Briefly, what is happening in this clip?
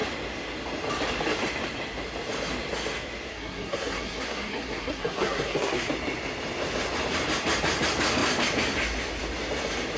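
Wagons of a long container freight train rolling past, the wheels clattering over the rail joints in a repeated clickety-clack.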